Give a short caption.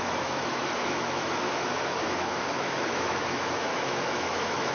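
Loram rail grinder working along the track: a loud, steady grinding noise from its grinding stones on the rail, over a low diesel engine drone, growing slowly louder as the train comes closer.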